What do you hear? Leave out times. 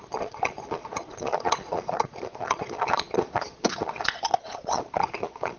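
Close-miked chewing of octopus skewer pieces: wet, rapid smacking and squishing mouth sounds.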